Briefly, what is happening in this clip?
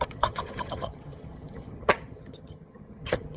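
Sharp mouth clicks and smacks.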